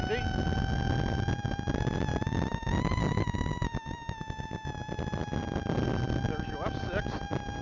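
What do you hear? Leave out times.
Rally Plymouth Neon's four-cylinder engine run hard, heard from inside the car.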